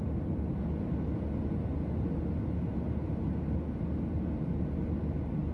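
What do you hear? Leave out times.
Steady, low-pitched cabin noise of an airliner in flight, the engines and rushing air heard from inside the cabin.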